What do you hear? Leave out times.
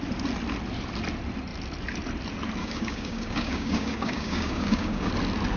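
City street traffic.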